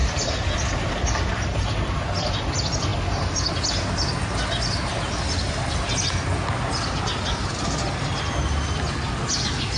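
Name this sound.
bird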